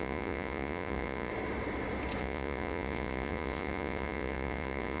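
Sprinter van idling, heard from inside the cabin as a steady low rumble and hiss with a faint high steady tone.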